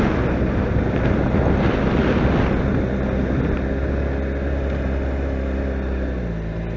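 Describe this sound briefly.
Honda CBR600RR's inline-four engine running at low revs as the bike rolls slowly.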